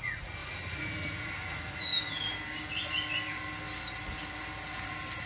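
Caged woodpecker giving a handful of short, high squeaky calls and chirps, some sliding up or down in pitch, over a faint steady hum.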